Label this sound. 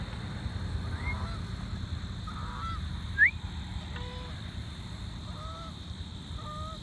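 goose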